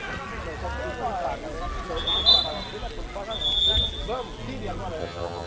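Referee's whistle blown twice in short, steady blasts about a second apart, stopping play, over shouting voices of players on the pitch.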